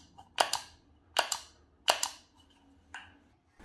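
A USB foot pedal's switch pressed by hand, sharp clicks about five times, several heard as a quick double click of press and release.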